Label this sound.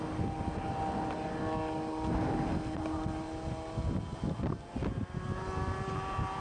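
model airplane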